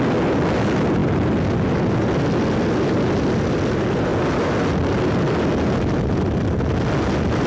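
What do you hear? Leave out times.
Jump plane's engines and propeller blast with wind rushing past the open door, a heavy low rush.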